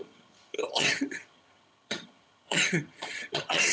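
A man coughing and hacking in several harsh bursts, the main ones about a second in, near the middle, and near the end.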